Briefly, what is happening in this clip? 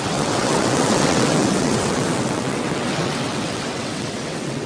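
Ocean waves washing in and out.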